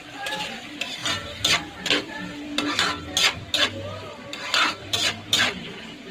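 Spatula stirring beef skin adobo in a metal wok: repeated scrapes against the pan, roughly two a second, over a sizzle of the cooking sauce.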